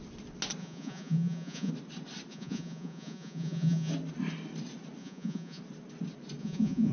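Two sharp metallic clicks about half a second and half a second in, then quiet rubbing and handling noises. These come from refitting the fill plug on a Subaru WRX STI's rear differential by hand and wiping around it with a rag.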